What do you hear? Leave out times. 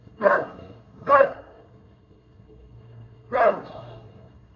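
A dog barking.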